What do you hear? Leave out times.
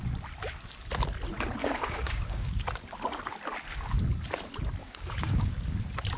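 Canoe paddling on a lake: the paddle dipping and pulling through the water with small splashes and knocks against the hull, under a gusty low rumble of wind on the microphone.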